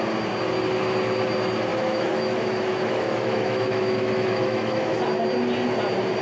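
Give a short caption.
Upright vacuum cleaner running steadily as it is pushed over carpet, its motor giving a constant whine.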